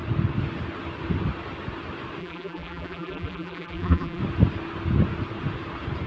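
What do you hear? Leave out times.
A pen writing digits on a paper textbook page, with a few soft low knocks from the pen and hand against the book, over a steady background hum.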